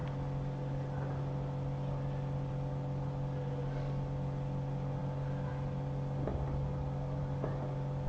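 A steady low hum runs throughout. Near the end comes one sudden loud explosion from the shelling, dying away over about half a second.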